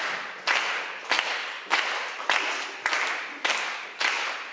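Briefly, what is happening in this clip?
Concert-hall audience applauding continuously.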